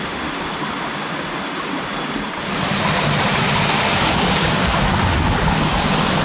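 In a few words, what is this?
river water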